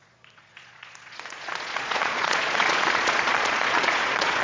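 Audience applause, starting as a few scattered claps about a second in and swelling into full, steady applause by about two seconds in.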